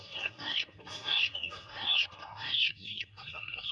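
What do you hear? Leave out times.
Baby chicks peeping almost continuously, a rapid string of short, high, falling chirps, with adult chickens clucking and calling over them at times.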